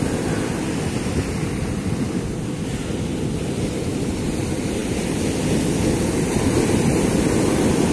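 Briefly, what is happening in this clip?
Sea surf breaking on a sandy beach, mixed with wind buffeting the microphone.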